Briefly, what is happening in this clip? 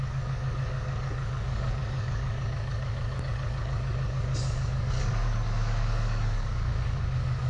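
Diesel engine of a work vehicle running steadily and loudly at close range.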